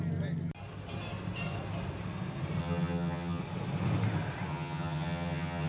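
Low, steady engine rumble that breaks off abruptly less than half a second in, followed by the V8 of an early-1960s Dodge Polara convertible running at idle.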